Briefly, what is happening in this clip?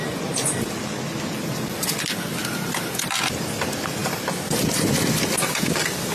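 Hand tools and metal parts clinking and rattling while an engine bay is being taken apart: scattered sharp clicks and knocks.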